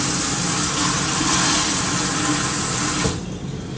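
Kitchen sink tap running in a steady stream as something is rinsed under it, shut off about three seconds in.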